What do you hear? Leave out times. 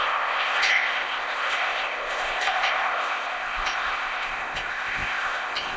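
Valtra T174 tractor's six-cylinder diesel engine working steadily under load as it pulls a mounted reversible plough through the soil, a few light clicks and clanks over the running noise.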